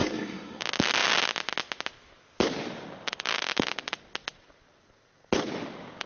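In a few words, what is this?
fireworks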